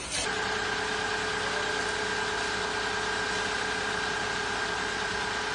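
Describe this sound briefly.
Fire engine running steadily, with a steady whine over the hiss of a hose spraying water.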